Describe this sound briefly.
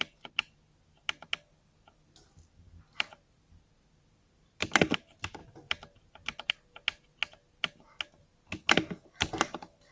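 Typing on a compact RGB mechanical keyboard, with key strokes coming in quick runs broken by short pauses and a few louder single strokes. The keyboard has a smooth, thocky sound.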